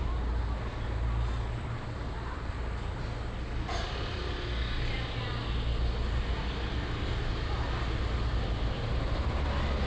卓蘭鎮公有零售市場, Miaoli County - Walking in the market area
Walking in the market area, vendors peddling, Binaural recordings, Sony PCM D100+ Soundman OKM II